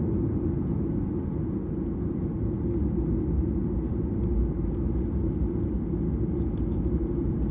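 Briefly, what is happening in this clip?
Cabin noise of a Boeing 737-800 rolling on the ground, its CFM56-7B turbofan engines running.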